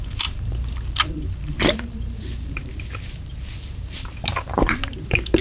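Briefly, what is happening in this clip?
Close-miked ASMR eating of king crab: chewing of crab leg meat, with crunching and clicking as the shell-on legs are handled and the meat pulled out.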